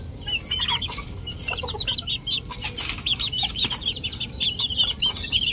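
Young black hens peeping and chirping softly, a rapid run of short high notes that carries on throughout.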